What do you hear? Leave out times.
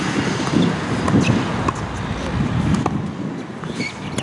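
Tennis balls struck back and forth in a rally on an outdoor hard court.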